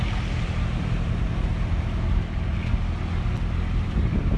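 Tractor diesel engine running steadily as the tractor-trolley drives along. Wind rushes over the microphone on top of the load.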